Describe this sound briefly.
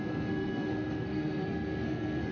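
Airliner turbofan engines running at climb power, heard inside the cabin from a window seat beside the engine: a steady rush with several steady whining tones over it.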